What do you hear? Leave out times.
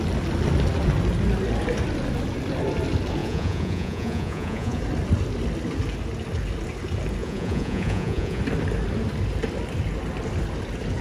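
Stone street fountain running, its water trickling and splashing into the basin as a steady wash of sound.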